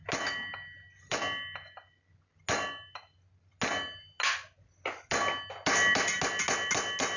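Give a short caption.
Hammer blows on a steel ball joint, each a sharp clang with a short metallic ring, peening the riveted lip of the ball joint housing smooth on a metal block.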